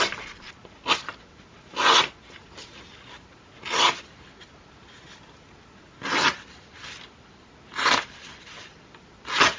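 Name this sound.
knife cutting paper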